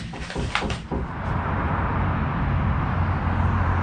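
A few soft knocks in the first second, then steady outdoor background noise with a low hum.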